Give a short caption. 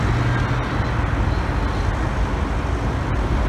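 Steady rumble of city traffic.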